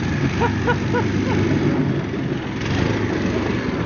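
Small go-kart engine on a boat hull running under throttle as the boat-kart drives along, getting somewhat louder about three seconds in.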